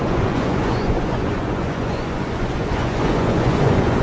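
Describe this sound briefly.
Sea surf washing in a steady rush, with wind buffeting the microphone.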